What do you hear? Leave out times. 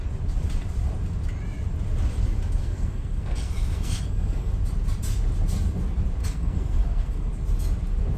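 Steady low rumble of a train running along the track, heard from inside the carriage, with occasional sharp clicks and knocks.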